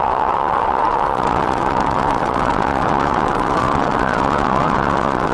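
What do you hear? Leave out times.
Redstone rocket engine firing at liftoff: a loud, steady rush of noise.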